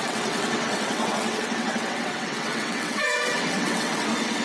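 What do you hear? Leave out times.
Steady background street traffic.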